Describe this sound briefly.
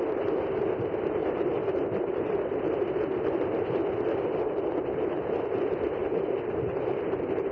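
Boeing 737-700's CFM56 jet engines at takeoff thrust: a loud, steady roar with a strong low hum.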